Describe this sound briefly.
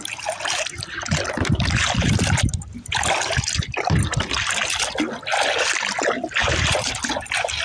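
Lake water splashing and trickling against a paddled Pelican Argo 100XR kayak.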